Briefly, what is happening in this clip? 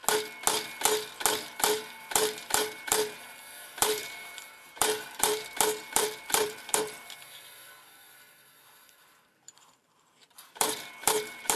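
Treadle hammer striking a handled cold chisel set on a square steel bar, cutting the cold layout lines for the splits.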